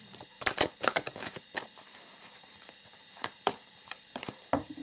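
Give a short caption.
A deck of oracle cards being shuffled by hand: irregular soft clicks and rustles of cards sliding.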